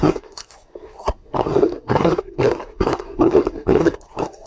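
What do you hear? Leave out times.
Crunching and chewing of sugar-frosted crystal sweets, close to the microphone: rapid, dense crunches that swell into louder runs with each new bite.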